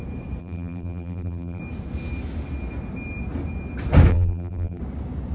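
Sliding passenger doors of an H-set (OSCAR) intercity train closing at the platform: a steady high tone and a hiss of air, then a loud thud as the doors shut about four seconds in. A steady low rumble from the idling train underneath.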